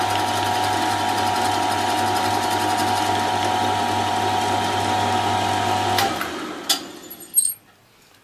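Mill-drill motor and spindle running steadily with a whine and a low hum. About six seconds in it is switched off and runs down, followed by two sharp clinks.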